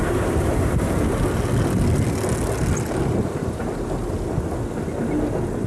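Low, uneven rumble of a commuter train crossing a bridge, easing off a little after about halfway, mixed with wind buffeting the microphone.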